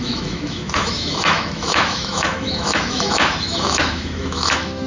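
Kitchen knife slicing a red onion on a wooden cutting board, each stroke ending in a sharp tap on the board, about two a second.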